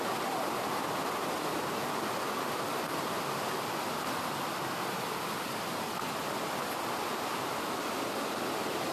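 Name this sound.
running water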